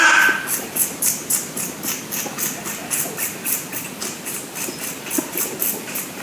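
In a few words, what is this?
lamb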